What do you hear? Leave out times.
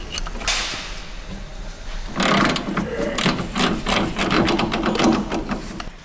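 Hand tools clinking and ratcheting against a steel tube chassis in a run of sharp clicks and knocks.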